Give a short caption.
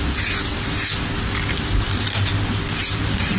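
Small cards being lifted and pressed onto hook-and-loop dots on a paper board: a scattered series of faint, short, high rasps and clicks, about a dozen of them.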